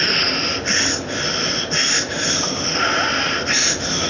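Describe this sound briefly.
A baby huffing out a series of about ten short, breathy puffs of air, the first one the loudest.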